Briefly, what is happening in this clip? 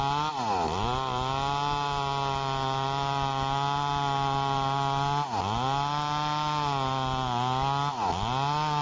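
Two-stroke chainsaw ripping lengthwise along a log.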